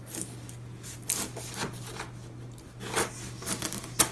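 A large chef's knife cutting a half watermelon into quarters: a few short, faint cutting strokes as the blade goes through the flesh and rind.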